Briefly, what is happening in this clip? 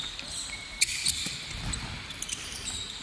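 Handball drill on a wooden sports-hall court: sneakers squeaking in short high chirps as players cut and shuffle, with handballs thudding as they are bounced, passed and caught.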